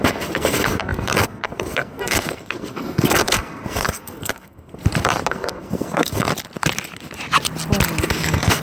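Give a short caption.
Crackling, scraping handling noise from a concealed recorder's microphone rubbing against clothing, with muffled voices now and then.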